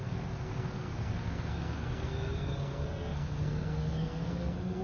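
A car engine accelerating, its pitch rising slowly and steadily, over a constant hiss.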